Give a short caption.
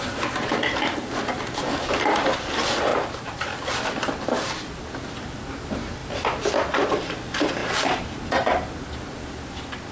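A cardboard motherboard box being handled on a table: scattered knocks of the box and lid, and rustling and crinkling of the shiny wrapping and paper inserts inside.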